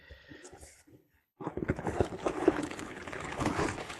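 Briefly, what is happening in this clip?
Cardboard packaging and plastic wrapping rustling and crinkling as an inner cardboard tray is slid out of a tripod box.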